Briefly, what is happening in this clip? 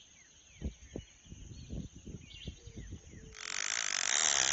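Birds chirping over a steady high insect drone at a wooded riverbank.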